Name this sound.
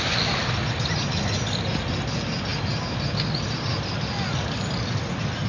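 cast net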